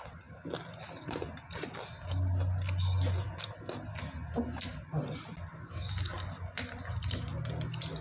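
A person chewing food close to the microphone, with scattered sharp clicks and small crunches, and a steady low hum underneath.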